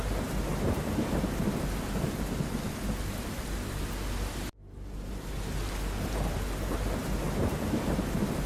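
Steady rain with a deep low rumble underneath, a looped ambient recording; about four and a half seconds in it cuts out abruptly and swells back up.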